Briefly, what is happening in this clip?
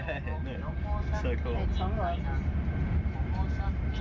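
A train running, heard from inside the passenger cabin: a steady low rumble, with indistinct voices over it.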